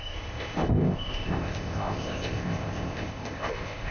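Cabin sound of a ScotRail Class 334 electric multiple unit: a steady low hum from the train, with a loud thump about a second in and two short high beeps in the first second and a half.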